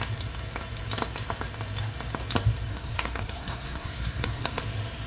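Marinated lamb chops frying in hot oil on an iron tawa: a quiet, steady sizzle with scattered sharp crackles and pops.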